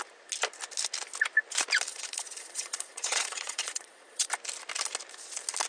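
Sheets of printed paper rustling and crackling as they are picked up, shuffled and sorted by hand, in a quick run of short rustles.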